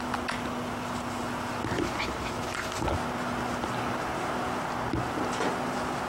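Small puppies squeaking and whimpering in short bits, among scattered sharp clicks and taps, over a steady low hum.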